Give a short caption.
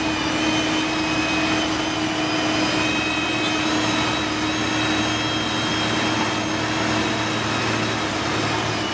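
Heavy diesel road-construction machinery running steadily.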